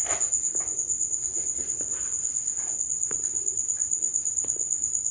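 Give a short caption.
Crickets trilling in a steady, high-pitched, continuous chorus. Now and then come soft rustles and light taps as a sock is pulled on.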